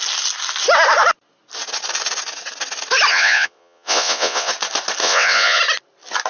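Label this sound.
voice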